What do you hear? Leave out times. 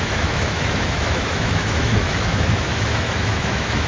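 Thunderstorm: rain falling steadily.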